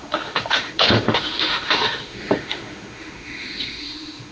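Quick run of small clicks and knocks from a clear plastic card holder being handled and fitted around a trading card, busiest in the first two seconds, then only faint rustling.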